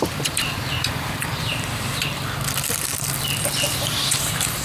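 Chickens clucking and chirping in short falling calls, over the sharp crunchy clicks of a crisp fried spring roll being bitten and chewed.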